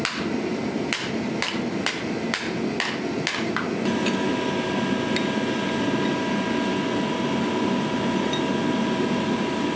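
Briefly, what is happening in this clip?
Hand hammer striking a red-hot steel plate on an anvil: a run of irregular blows through the first two-thirds, over the steady rush of a gas forge burner.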